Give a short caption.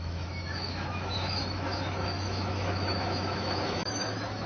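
Crawler bulldozer working under load, its diesel engine running with a steady low note and its steel tracks clattering and squealing as it pushes crushed rock.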